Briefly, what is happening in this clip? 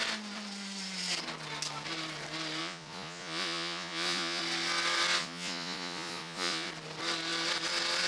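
Renault Clio RS N3 rally car's four-cylinder engine at high revs, heard from inside the cabin.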